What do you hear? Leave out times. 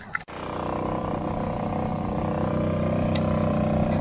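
A few faint clicks and knocks.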